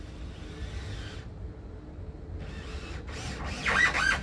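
Cordless drill driving screws into wooden boards: one run of the motor, a pause, then several short, louder bursts with a wavering whine as the screws are driven home.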